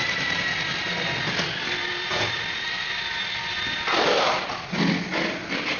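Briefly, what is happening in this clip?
A power tool whines steadily, its pitch dipping briefly a few times.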